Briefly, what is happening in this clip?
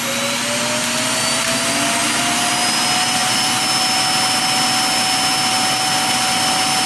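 iRobot Clean Base auto-empty station sucking the dirt out of a docked Roomba i7+ whose bin is full.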